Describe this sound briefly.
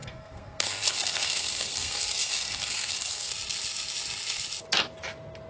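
Stick-welding arc crackling and hissing steadily as a steel chain plate is welded in, in several runs.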